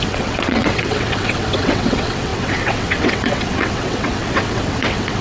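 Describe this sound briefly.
Close-miked eating of an ice cream sundae.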